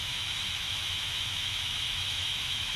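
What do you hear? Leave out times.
Motorcycle riding at a steady cruise: engine running evenly under wind noise.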